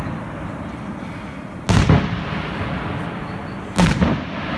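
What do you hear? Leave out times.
Aerial firework shells bursting in the sky with a series of sharp bangs.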